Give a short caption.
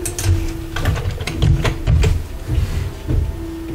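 Computer keyboard keystrokes.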